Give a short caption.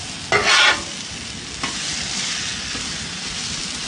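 Food sizzling steadily on a Blackstone flat-top griddle, with a metal utensil scraping and clacking against the griddle plate several times.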